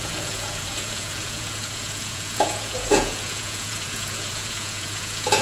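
Chicken pieces sizzling in oil in a wok, a steady frying hiss. A couple of short knocks come about halfway through, and another near the end.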